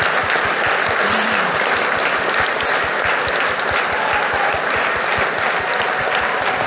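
Large audience applauding steadily, sustained clapping with a brief faint voice from the crowd.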